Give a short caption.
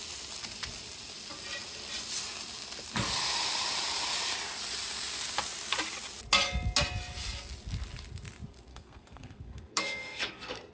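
Chuck roast, onions, carrots and dried chiles sizzling on a hot flat-top griddle, with sharp clicks and scrapes of metal tongs and a spatula as the food is moved onto a sheet pan.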